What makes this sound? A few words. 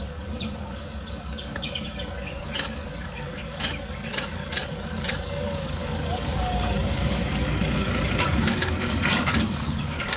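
ambience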